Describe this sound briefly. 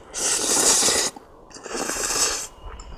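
A man slurping extra-spicy stir-fried instant noodles in four noisy, hissing pulls.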